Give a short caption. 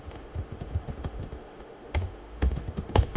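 Computer keyboard keys being typed.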